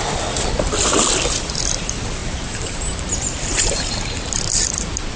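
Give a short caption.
A hooked fish splashing and swirling at the surface of the water close to the bank, in short irregular bursts.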